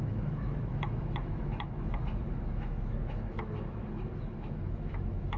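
Small knife slicing strips of rind off a hand-held pumpkin, each cut a short crisp click, several a second and irregular, beginning about a second in, over a steady low rumble.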